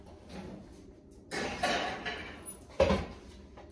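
Kitchen oven being loaded: a scraping slide of about a second as the glass baking dish goes onto the rack, then a sharp, loud thump of the oven door shutting about three seconds in.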